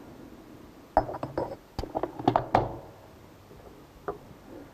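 Light metallic clinks and knocks as the new metal driven-unit cover of an RS800 CVT transmission is handled and set down onto the unit's shaft, clustered between about one and three seconds in, with one more faint click near the end.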